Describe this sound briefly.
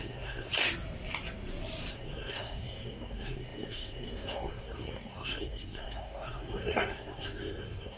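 Crickets chirping steadily in a high, continuous trill.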